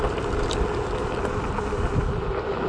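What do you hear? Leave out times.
Navee N65 500 W electric scooter riding at a steady speed: wind buffeting the microphone and rumble from the road, with a steady motor hum.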